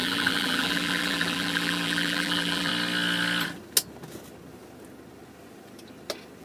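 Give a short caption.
Off-road 4x4 engines running in deep snow.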